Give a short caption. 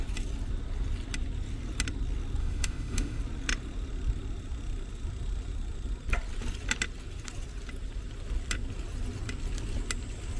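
A bicycle being ridden: a steady low rumble of wind on the microphone and tyres on the road, with scattered light clicks and rattles.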